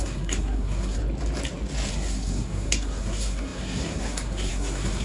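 Close-up eating sounds of mutton curry and rice eaten by hand: soft wet chewing and squishing, with scattered small clicks.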